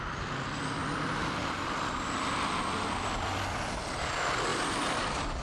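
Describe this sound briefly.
Heavy Scania tanker lorries driving past on a road: diesel engines running, with a faint high whine that rises and falls.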